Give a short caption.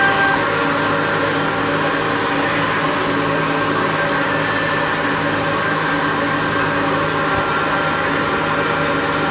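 Steady mechanical hum made of several steady tones over a noisy hiss.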